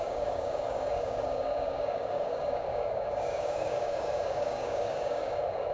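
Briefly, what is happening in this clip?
Huina 1593 RC excavator's electric motors whirring steadily as the arm works the bucket in gravel and the upper body slews round.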